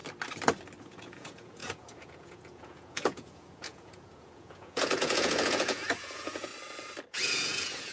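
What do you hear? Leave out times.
Clicks and knocks of plastic door trim being worked loose with hand tools on a GMC Envoy door panel.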